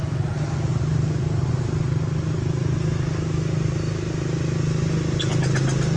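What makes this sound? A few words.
engine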